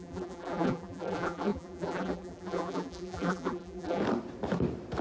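Hairbrush strokes through damp, towel-dried long hair: the brush rasps through it in about eight repeated strokes.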